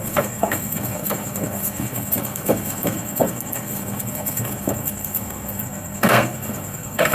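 Hands working on a CRT TV's plastic back cover: small irregular clicks and scrapes, then a loud sharp knock about two-thirds of the way in and two smaller knocks near the end.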